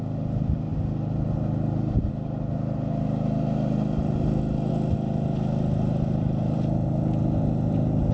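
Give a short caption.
Husqvarna ride-on lawn mower running steadily while cutting grass, its engine growing louder as it approaches. A few sharp knocks stand out over the engine.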